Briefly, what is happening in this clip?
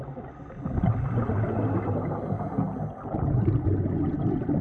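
Scuba diver breathing through a regulator underwater: a hiss at each inhale.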